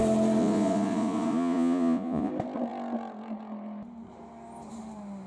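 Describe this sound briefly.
Several race cars going hard up a hill-climb course one after another, engines revving high and dropping in pitch through gear changes and braking as each passes close by.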